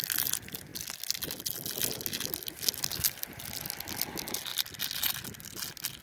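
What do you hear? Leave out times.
Plastic snack-bar wrapper crinkling and crackling in a hand as it is peeled open.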